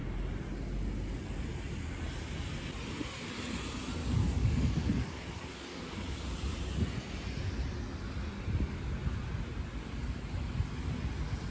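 Steady rain falling on wet city pavement, with traffic on the wet road and low rumbles of wind on the microphone. It cuts off abruptly near the end.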